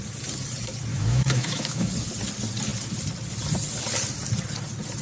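Jeep Cherokee XJ engine running at low revs as the vehicle rolls slowly off-road, with a brief rise in revs about a second in. A few faint clicks sound over it.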